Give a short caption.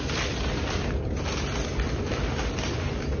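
Wrapping material crinkling and rustling as it is handled, in uneven bursts.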